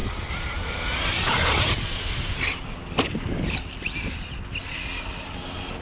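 Traxxas Sledge RC monster truck's electric motor whining as the truck speeds across sand, its pitch rising and falling with the throttle, over a low rumble of wind on the microphone.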